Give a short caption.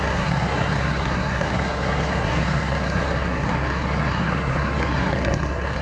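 Engine running steadily at an even speed, with no rise or fall, from the setup for a circular saw table about to rip logs into 1.5×4-inch timbers.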